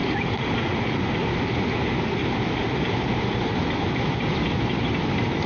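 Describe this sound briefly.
Steady outdoor riverside background noise, with faint scattered chirps and ticks.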